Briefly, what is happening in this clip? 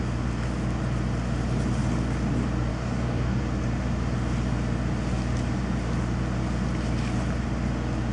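Electrical transformer humming loudly and steadily, a constant low drone that does not change.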